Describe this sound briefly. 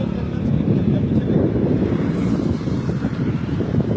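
Steady low rumble of wind buffeting the phone's microphone, mixed with road traffic running by.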